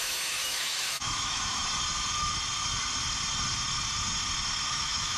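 Angle grinder cutting 3/16-inch steel plate, a steady hiss. About half a second in it cuts abruptly to a metal-cutting circular saw running through the steel plate, a steady whine over a low rumble.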